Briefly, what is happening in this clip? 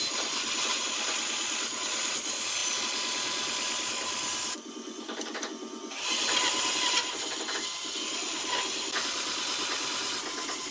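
Bandsaw running and cutting through a thick softwood block.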